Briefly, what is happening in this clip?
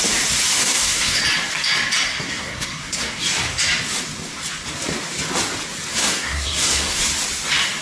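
Dry oat straw rustling and crunching as small square bales are broken open, their twine pulled off and the flakes pulled apart and tossed onto the pen floor, in irregular handfuls.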